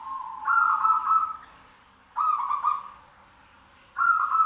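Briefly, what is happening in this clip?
Zebra doves (perkutut) cooing and answering one another.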